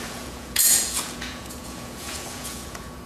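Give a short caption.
Light clicks and knocks from handling the vinyl decal and blade on the plastic fairing.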